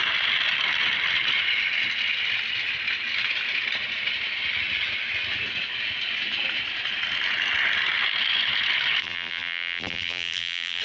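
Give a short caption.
Battery-powered toy steam train running round a plastic track, its motor and wheels rattling steadily.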